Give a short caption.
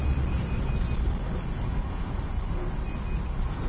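Steady road noise inside a car driving on a wet highway.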